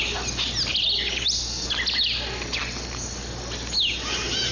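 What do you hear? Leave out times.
Birds calling in the trees: whistled notes, chirps and sweeping calls, several at a time.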